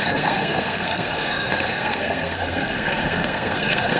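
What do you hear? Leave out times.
Underwater ambience heard through a camera housing: a steady rush.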